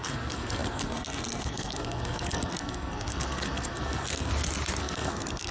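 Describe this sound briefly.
Hand rummaging in a pocket or bag by the phone, a stretch of crinkling and rustling with many small clicks and bumps of handling. A low rumble of handling and wind noise sits under it.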